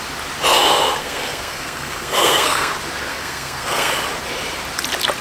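A man's sharp, heavy breaths, three of them about a second and a half apart, as he sits shoulder-deep in freezing water: cold-shock breathing. A few faint clicks near the end.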